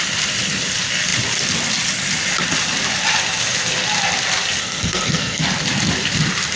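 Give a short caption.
Model freight train cars rolling past on the track: a faint, steady rolling hiss with a few sharp clicks.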